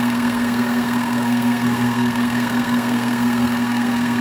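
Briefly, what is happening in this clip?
Sears 'Tower' home-movie projector running: a steady motor and fan hum with the fast, even clatter of the film being pulled through the gate.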